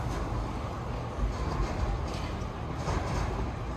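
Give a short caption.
Tram and street traffic noise.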